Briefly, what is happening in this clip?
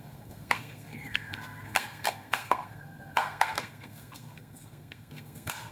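Hard plastic toy high-heel shoes clicking and knocking as they are handled and tapped together.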